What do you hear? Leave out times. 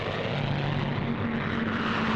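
Piston-engined propeller aircraft running as they fly low past, one after another.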